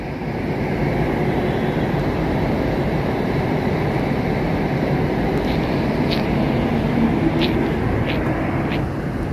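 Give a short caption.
Steady roar of city noise heard from high up.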